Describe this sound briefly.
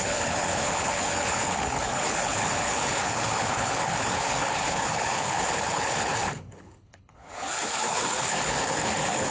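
EGO 14-inch cordless electric chainsaw cutting through white oak blocks under hard feed pressure, the chain and motor whining steadily.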